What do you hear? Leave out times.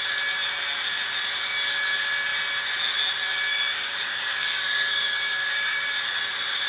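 Handheld rotary tool with a small grinding stone, running steadily at high speed and grinding a small steel part. It makes a continuous high-pitched whine with a grinding hiss.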